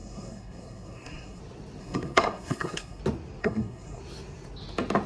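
Plywood front panel knocking and clattering against the wooden frame of a box as it is handled and fitted into place. A run of sharp knocks comes about one and a half seconds in, and a shorter cluster near the end.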